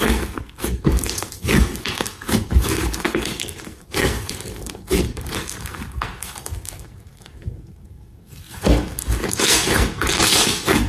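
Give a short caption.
Hands squeezing, poking and stretching a large blob of glossy slime mixed with clay, making rapid trains of small wet clicks and pops in bursts.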